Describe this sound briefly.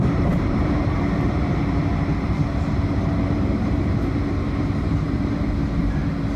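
Interior running noise of a Bombardier Flexity 2 tram in motion: a steady rumble of wheels on rail under a constant electric hum.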